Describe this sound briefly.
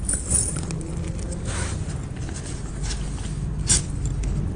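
Paper and card rustling and crinkling as a folded certificate card and a leaflet are handled.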